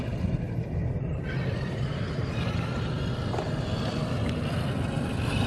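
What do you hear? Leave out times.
Traxxas X-Maxx electric RC monster truck's brushless motor whining, rising and falling in pitch as it speeds up and slows down, over a steady low rumble.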